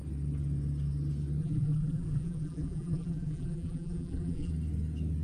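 Diesel engine of a Tigercat forestry machine running with a steady low drone, as its processing head handles logs.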